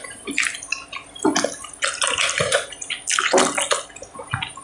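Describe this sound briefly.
Close-miked wet eating sounds: squelching as rice is mixed with potato and egg curry by hand, and chewing, in many irregular short clicks and pops.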